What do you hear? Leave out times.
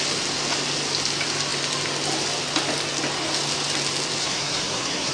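Onion and spice masala sizzling steadily in hot oil in a pan as it is fried down (koshano), stirred with a spatula.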